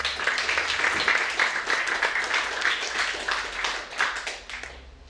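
Audience applauding, starting suddenly and dying away over the last second or so.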